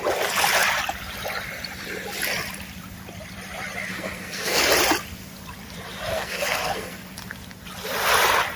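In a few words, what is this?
waves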